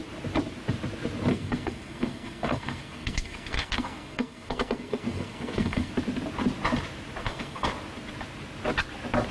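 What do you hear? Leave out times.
A handheld heat gun blowing steadily with a faint whine.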